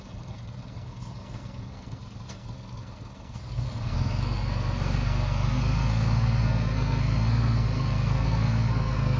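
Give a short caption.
Heavy diesel engine of an earthmoving machine working under load.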